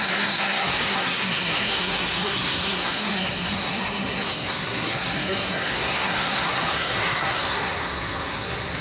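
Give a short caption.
Four small electric motors and propellers of a homemade quadcopter drone whirring with a high-pitched whine, the pitch wavering and sweeping up and down as the throttle changes.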